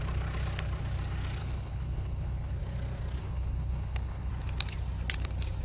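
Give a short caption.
Single-engine light aircraft's piston engine running at low taxi power, a steady low drone.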